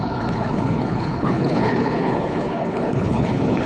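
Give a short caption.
A basketball bouncing on a sports-hall court during a game, with players' and spectators' voices calling out and echoing in the large hall.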